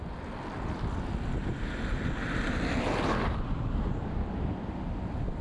Sound effects > Vehicles
Outdoor recording of a passing car on Malminkaari Road in Helsinki. Captured with a OnePlus 8 Pro using the built‑in microphone.